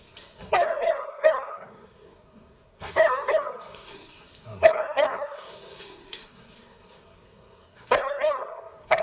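A dog barking at a small remote-control helicopter, sharp barks coming in four pairs with short pauses between them.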